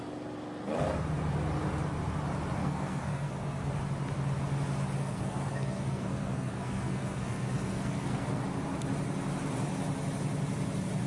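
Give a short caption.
Classic car engines running as the cars drive by and pull away, a steady low engine note heard through a few short clips in turn.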